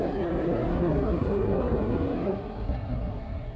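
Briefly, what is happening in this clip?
Surf washing up the sand.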